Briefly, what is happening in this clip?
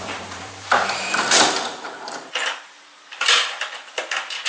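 A key worked in a metal apartment door's lock and the lever handle turned, with a series of metallic clicks and scrapes.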